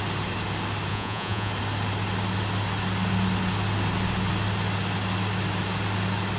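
Steady low mechanical hum, constant throughout, from a running motor or machine.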